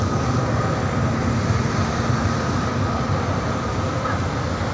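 Small motorbike engines running steadily at low speed, with road noise and a faint steady whine.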